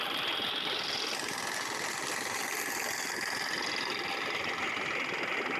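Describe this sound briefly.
Old diesel engine running a belt-driven irrigation water pump, with a fast, even beat.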